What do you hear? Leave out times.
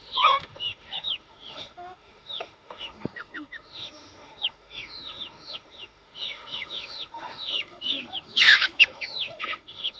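Domestic chickens calling.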